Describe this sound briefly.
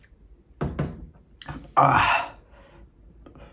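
A series of close-miked thunks and knocks as a whisky glass and bottle are handled and set down on a table, in several separate clusters with quiet gaps between.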